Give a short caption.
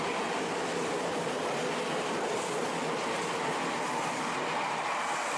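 Semboku Rapid Railway 3000 series eight-car electric train pulling out of the platform and running past, with steady wheel and rail noise. A faint whine rises in pitch as it gathers speed.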